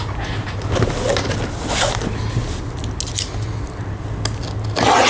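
Trading-card box packaging being torn open and handled: light scattered crinkles and clicks, with a longer tearing rip about four and a half seconds in.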